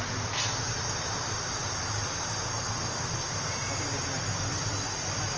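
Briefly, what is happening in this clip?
Steady high-pitched insect chorus from crickets in the surrounding forest, over a low steady hum.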